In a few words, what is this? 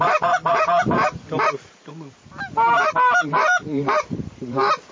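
goose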